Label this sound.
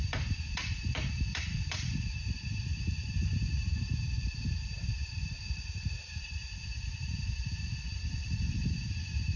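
wood knocks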